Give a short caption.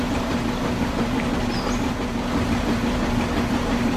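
Motor-driven miniature concrete mixer running steadily, its gear-driven drum rattling as the gravel and cement mix churns inside.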